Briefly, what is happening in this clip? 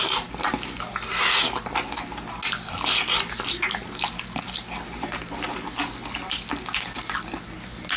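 A person biting into and chewing a deep-fried chicken leg: crunching of the fried breading and wet chewing, heard as many short, irregular crackles and clicks.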